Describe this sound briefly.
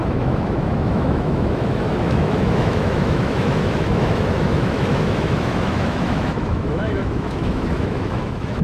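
Shore-break surf crashing and washing in whitewater around a kayak, with wind buffeting the microphone.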